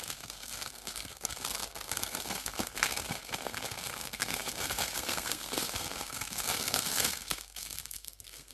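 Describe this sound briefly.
Thin clear plastic bag crinkling and rustling as hands pull it off a silicone suction plate.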